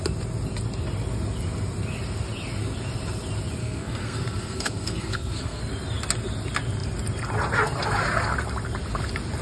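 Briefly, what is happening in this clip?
Steady low background rumble with a few faint clicks.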